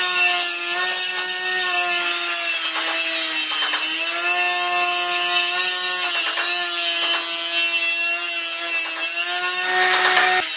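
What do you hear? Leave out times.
Table saw of a combination woodworking machine running with a steady whine. Its pitch sags briefly a few times as the blade takes load in the wood.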